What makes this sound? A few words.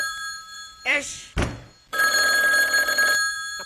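telephone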